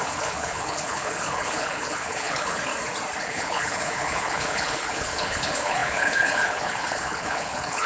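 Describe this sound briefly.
Heavy downpour: a steady hiss of rain falling on papaya and banana leaves and the surrounding garden.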